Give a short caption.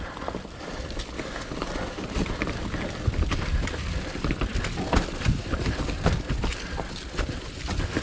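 Mountain bike riding over a dry, leaf-covered dirt trail: tyres crunching through leaves, with the bike rattling and knocking over bumps in a quick irregular run of clicks over a low rumble.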